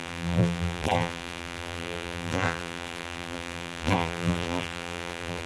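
Green slime poked with the fingertips, giving sharp pops as trapped air breaks out: four loud pops about a second and a half apart, with a few softer squishes between.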